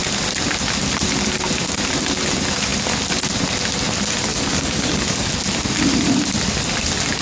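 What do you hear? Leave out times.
Wood campfire burning, with irregular sharp crackles and pops over a steady soft hiss, a few snaps louder than the rest.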